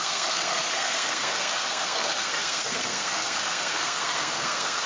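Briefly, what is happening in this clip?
Hot oil sizzling steadily in a wok as battered seafood deep-fries, over the continuous rush of a gas wok burner. The hiss is loud and even throughout.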